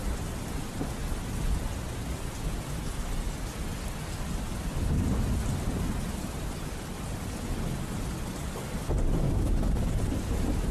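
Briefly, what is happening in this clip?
Steady rain with rolling thunder.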